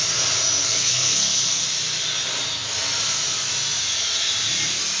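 Metal-workshop noise: a power tool running steadily, giving a continuous hissing whir.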